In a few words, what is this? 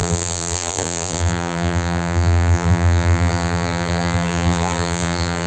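footsteps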